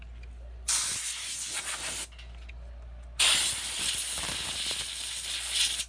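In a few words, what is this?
spray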